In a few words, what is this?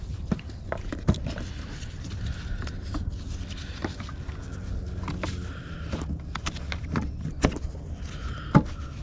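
tools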